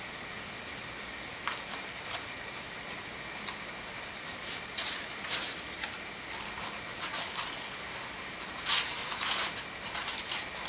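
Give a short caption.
Folded paper origami units being handled and slotted together into a modular kusudama ball: irregular crisp rustles, crinkles and small clicks of paper.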